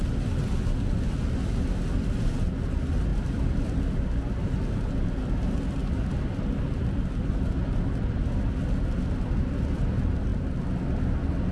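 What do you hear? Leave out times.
Steady low rumble of a car in motion on a wet highway, heard from inside the cabin: tyre and road noise.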